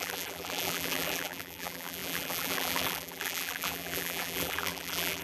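Plastic packaging crinkling and rustling close to the microphone as it is handled and turned over, in irregular surges.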